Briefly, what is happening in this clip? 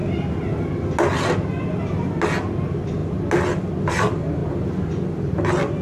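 A steel spoon clinking against a steel pan as Maggi noodles are stirred in their boiling cooking water: about five sharp clinks.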